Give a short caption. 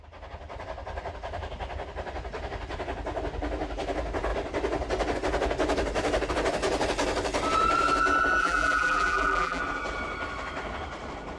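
A full-size train approaching and passing.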